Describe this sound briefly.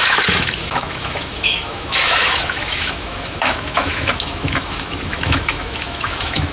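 Hands washing peeled onions, pineapple pieces and carrots in a metal basin of water: splashing, trickling and dripping.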